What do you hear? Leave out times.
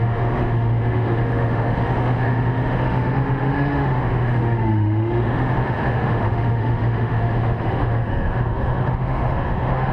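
Ski-Doo Expedition 1200 4-TEC LE snowmobile's 1200 cc four-stroke three-cylinder engine running steadily under way.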